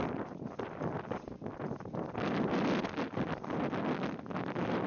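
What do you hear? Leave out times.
Wind buffeting the camera's microphone: a loud, uneven noise that swells and fades without any clear pitch.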